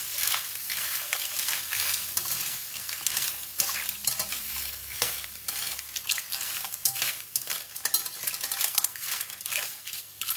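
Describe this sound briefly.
Lala clams stir-frying in hot oil and red curry paste in a stainless-steel wok.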